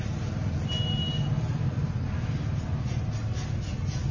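Steady low engine rumble of a running motor vehicle, with a brief high beep about a second in and a series of light clicks in the last second and a half.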